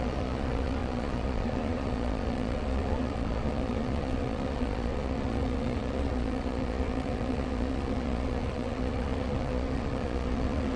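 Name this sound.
bus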